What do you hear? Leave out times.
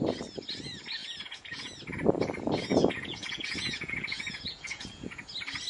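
Small songbirds chirping and calling all the way through, with several short bursts of wing flapping from a bird caught on a lime stick.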